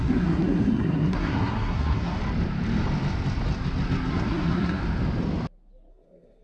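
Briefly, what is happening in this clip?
MZ ETZ 250's single-cylinder two-stroke engine under way, its pitch rising and falling with throttle and gear changes.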